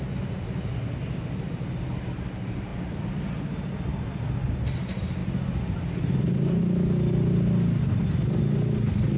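Street traffic: a motor vehicle's engine running close by with a low, pulsing drone, growing louder about six seconds in.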